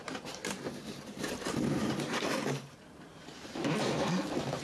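Cardboard and paper packaging rustling and scraping as a small wrapped item is pulled out of an advent calendar compartment, with a few sharp clicks.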